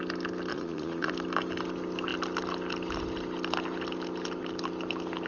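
Single-serve coffee maker brewing: a steady pump hum, with coffee streaming and spattering into the mug.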